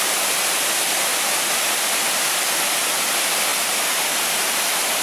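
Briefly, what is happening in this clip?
Several thin streams of a small waterfall splashing down over mossy rock ledges into shallow pools, a steady rush of falling water that holds even throughout.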